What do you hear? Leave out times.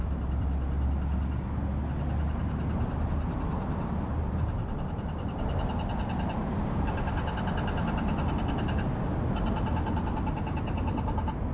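Steady traffic noise from cars and other vehicles on a busy city street.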